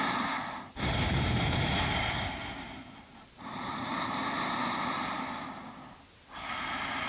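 A woman breathing slowly and deeply, close to the microphone: four long breath sounds with short pauses between them, the second, about a second in, the loudest.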